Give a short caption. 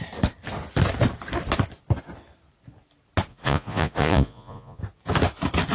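Cardboard shoebox being pried and pulled open by hand: irregular scrapes, knocks and tearing.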